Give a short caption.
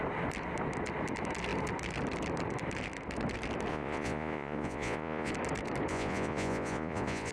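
Wind rushing over the microphone of a camera carried on a bicycle in a road race, with many sharp, irregular clicks and rattles throughout.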